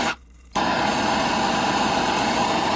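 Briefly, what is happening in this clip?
Propane torch flame hissing steadily as it heats a brass ball valve's solder joint on copper pipe, played at double speed.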